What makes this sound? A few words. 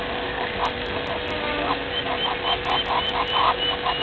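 bird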